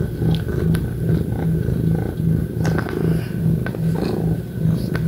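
Domestic cat purring steadily and softly, the low purr pulsing evenly with her breathing.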